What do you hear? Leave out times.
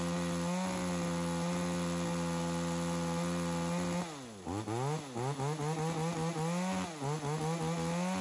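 Echo 3901 two-stroke chainsaw test-run: it revs up from idle to full throttle and holds it steady.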